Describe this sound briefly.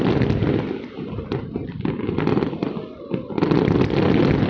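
Large fireworks display: a dense, near-continuous run of shell bursts and crackling bangs, with brief lulls a few times.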